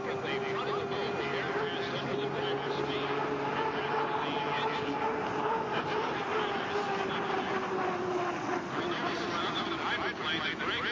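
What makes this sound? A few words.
turbine engine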